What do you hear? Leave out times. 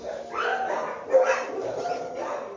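Shelter dogs barking and yipping in their kennels.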